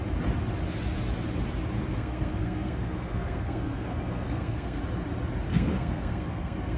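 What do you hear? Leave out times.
JR Freight container train pulling out behind an EF210 electric locomotive: a steady rumble of container wagons rolling past.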